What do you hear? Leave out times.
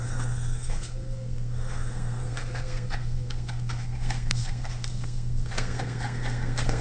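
Paintbrush loaded with acrylic gouache stroking and dabbing on sketchbook paper: irregular soft scratchy strokes and small taps.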